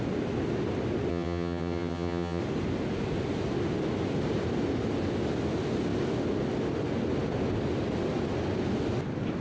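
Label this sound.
wind, door latch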